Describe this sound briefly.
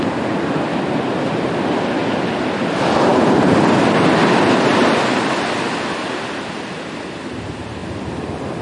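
Ocean surf.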